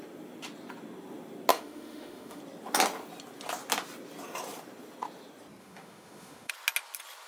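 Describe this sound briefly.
Steel bracket and an angle grinder being handled and fitted together on a wooden table.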